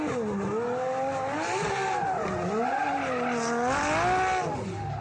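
BMW E30 drift car's engine revving hard while drifting, its pitch climbing and falling about three times, with the tyres squealing as it slides.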